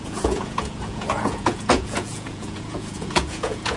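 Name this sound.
dog paws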